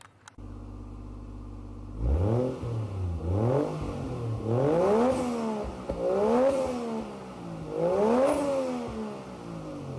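Two short clicks, then a car engine idling that is revved in about five quick blips, its pitch rising and falling with each before it drops back toward idle near the end.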